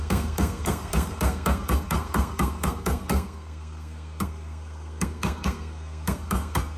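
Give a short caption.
Small hammer tapping metal brake pad clips down flat onto a caliper bracket: three light taps.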